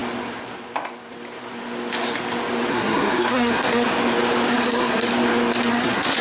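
A few light, sharp clicks and taps as the snug-fitting metal and plastic parts of an anti-backlash nut are pressed together with a one-handed bar clamp, over a steady low hum.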